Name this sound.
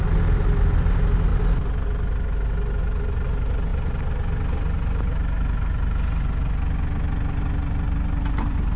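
backhoe engine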